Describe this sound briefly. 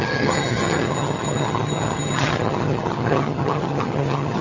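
Horses' hooves clip-clopping in a steady run of many overlapping hoofbeats, the sound of horse-drawn carriage traffic on a street.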